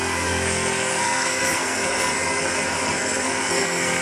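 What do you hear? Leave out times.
CNC turn-mill machine running, its driven tool holder spinning an end mill against a workpiece held in the chuck: a steady machine hum with several steady tones.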